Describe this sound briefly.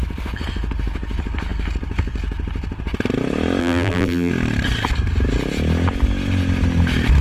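Honda CRF250L's single-cylinder four-stroke engine revving up and dropping back in about four surges, with scraping and clatter as the rear tyre spins in soft sand while the bike is worked free from where its back wheel is buried.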